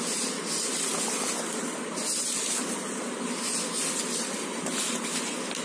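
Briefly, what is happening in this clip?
Pencil sketching on paper: short, irregular scratchy strokes over a steady background hum.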